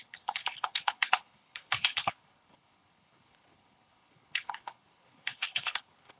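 Computer keyboard keystrokes typing a short password, in several quick bursts with pauses between them.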